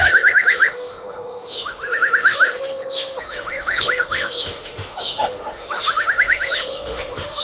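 Young domestic geese calling: short runs of rapid, high peeping notes, repeated several times.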